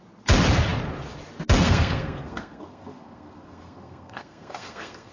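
Two gunshots about a second apart, each loud and dying away over about a second.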